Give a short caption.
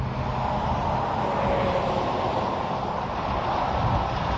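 Kenworth W990 log truck, loaded with pine logs, driving past on the highway: a steady diesel rumble mixed with tyre and road noise.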